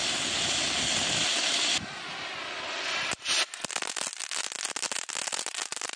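Firework fountain spraying sparks with a loud steady hiss, a brief whistle at the very start; the hiss cuts off about one and a half seconds in. A sharp crack follows, then dense rapid crackling from a handheld spark-spraying firework.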